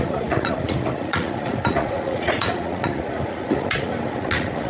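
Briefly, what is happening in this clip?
Heavy meat cleavers chopping on wooden butcher's blocks.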